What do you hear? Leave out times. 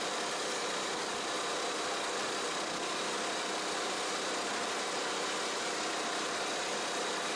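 The small engine of an AP1 riding pesticide sprayer running steadily while the machine drives along crop rows spraying, heard close up from the operator's seat.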